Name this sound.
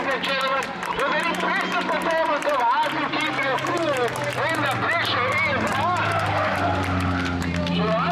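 car engine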